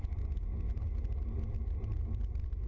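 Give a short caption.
Small van driving at a steady speed on a wet road, heard from inside the cab: a steady low drone of engine and road noise.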